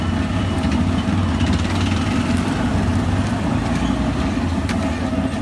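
Steady low engine drone of idling motor traffic, such as auto-rickshaws, on a busy street.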